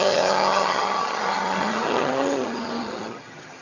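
Ferrari 288 GTO's twin-turbo V8 accelerating away, loudest at first and fading as it pulls off, with the engine note climbing in pitch about two seconds in. The engine sound cuts off abruptly just over three seconds in.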